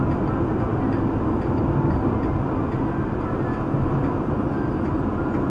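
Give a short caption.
Steady road and wind noise inside the cabin of a VW Gol 1.6 cruising at highway speed, about 130 km/h, with tyre roar and engine drone blended into one constant rumble.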